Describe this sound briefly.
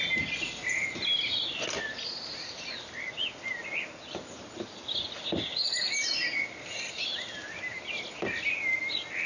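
Small birds chirping and singing continuously, with a few sharp clicks and knocks from small metal engine parts being handled and fitted at the bench.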